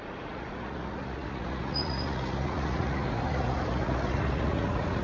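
Steady outdoor background noise, a low rumble and hiss that fades in over the first second and then holds level. A brief high note sounds about two seconds in.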